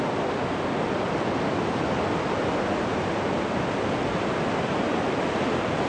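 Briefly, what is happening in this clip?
Atlantic Ocean surf breaking and washing up the beach, a steady rushing that swells gently now and then.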